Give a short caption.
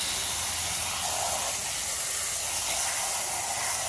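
Jet of water spraying a muddy plastic toy bulldozer and the turf around it.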